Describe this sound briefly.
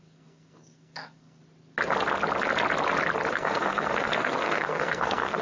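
Rajma curry, kidney beans in a watery tomato-onion gravy, boiling hard in an open kadai on high flame.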